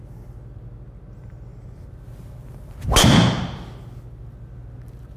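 Callaway Mavrik driver striking a golf ball once, about three seconds in: a sharp, loud crack with a short high ring that dies away quickly.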